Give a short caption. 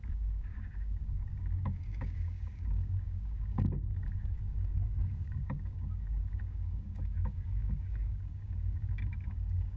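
Steady low rumble of wind and water aboard a small fishing boat at sea.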